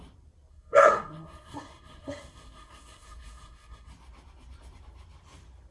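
Oil paintstik rubbed in short strokes on unprimed rag paper, a soft dry scratching. About half a second in there is a loud short call that falls in pitch, like a dog's bark or yelp, followed by two fainter ones.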